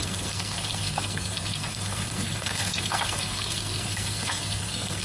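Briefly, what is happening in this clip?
Tofu frying in hot oil in a pan, a steady sizzle, with a few sharp metallic clinks of a steel spatula against a stainless steel wok and a low steady hum underneath.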